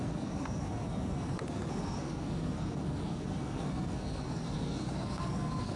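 Outdoor ambience: a steady low rumble with insects chirping high and faint, and a few sharp clicks.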